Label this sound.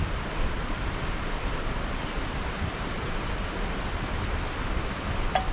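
rain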